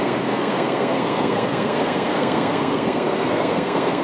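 Fast river current rushing steadily over rocks.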